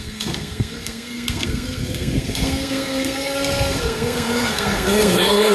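1/5 scale RC car's 30.5cc two-stroke petrol engine running, growing louder as the car drives closer, its pitch rising and falling with the throttle near the end.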